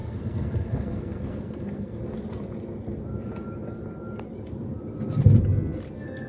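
Low, steady rumble of a car driving slowly, heard from inside the cabin, with a louder low thump a little before the end.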